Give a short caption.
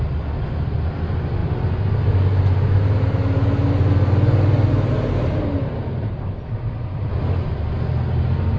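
Bus diesel engine heard from inside the cabin as the bus is driven through the terminal.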